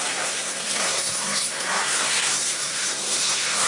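Water from a salon basin's hand-held shower sprayer hissing and splashing steadily onto wet hair and foil packets as hair colour is rinsed out.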